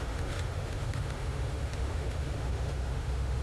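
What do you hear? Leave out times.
A steady low rumble carries through. Over it come a few scattered faint clicks from a cat crunching dry kibble.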